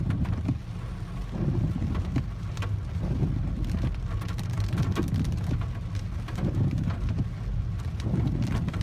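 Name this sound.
rain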